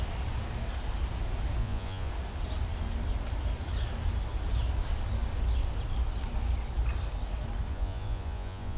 Tempelhofer Feld, Berlin, Deutschland - early evening ambience, at the poplar trees
place revisited in June
(Sony PCM D50, Primo EM172)